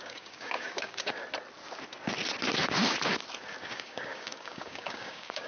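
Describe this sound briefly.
Mountain bike riding fast downhill on a dry, leaf-covered dirt trail: tyres crackling over leaves and the bike rattling over bumps in short clicks and knocks.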